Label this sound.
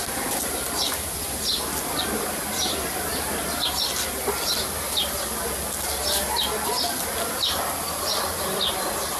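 rooster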